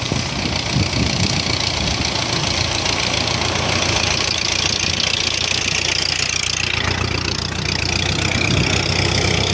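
A steady low engine-like drone with a continuous high hiss over it.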